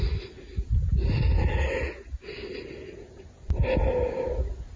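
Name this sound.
breathing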